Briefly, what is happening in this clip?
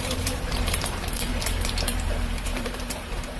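Soybean pakoras deep-frying in hot oil in a wok.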